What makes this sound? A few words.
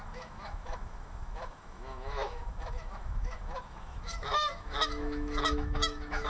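goose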